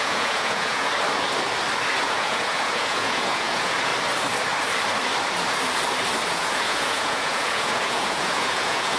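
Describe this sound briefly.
Deutsche Bahn ICE 4 high-speed electric multiple unit passing at close range: a loud, steady rush of wheels on rails and air.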